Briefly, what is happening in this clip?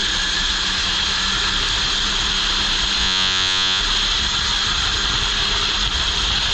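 Kart engine running at speed on track, heard from a helmet chin-mounted camera, with a steady low rumble of wind buffeting the microphone.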